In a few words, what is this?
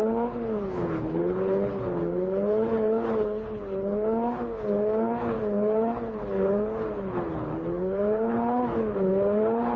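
car engine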